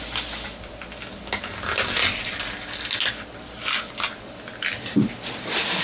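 Trading cards being handled and set down on a table: a scattering of faint clicks and rustles, with a soft thump about four and a half seconds in.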